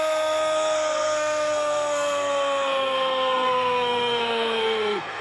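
A football TV commentator's drawn-out goal cry: one long held note that slowly sinks in pitch and breaks off near the end, over steady crowd noise.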